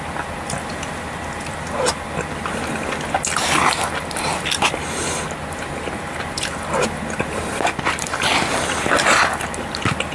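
A person chewing a mouthful of rice and hashed beef, with soft wet mouth sounds and a few short sharp clicks.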